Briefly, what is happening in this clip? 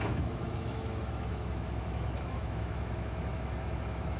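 New Way rear loader garbage truck running its packer: the engine and hydraulics run steadily.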